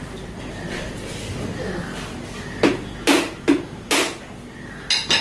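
A heavy knife striking a whole coconut's hard shell to crack it open: six sharp strikes, four in quick succession and then, after a short pause, two close together.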